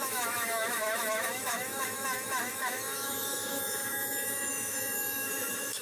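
Yellow handheld mini rotary tool spinning a brass wire wheel against a small brass lock part. Its motor whine wavers and dips in pitch under load during the first three seconds, then runs steady and stops with a sharp click about six seconds in. The owner says the tool's bearings are starting to go.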